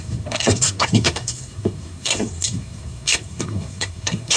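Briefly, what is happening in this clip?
Irregular clicks, taps and knocks of hands working a handline hook and line and knocking against the wooden hull of a small fishing boat.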